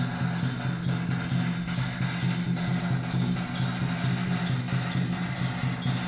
鹿港天后宮, 彰化縣 - In the square
In the square of the temple, True and false firecrackers sound
Lukang Township, Changhua County, Taiwan, 15 February 2017